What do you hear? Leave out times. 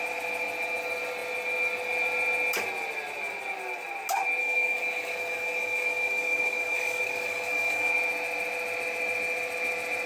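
AEG bench drill press running free with a steady motor and spindle whine.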